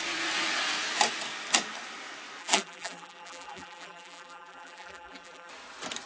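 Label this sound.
switch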